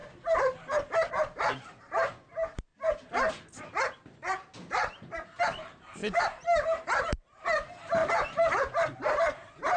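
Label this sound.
dog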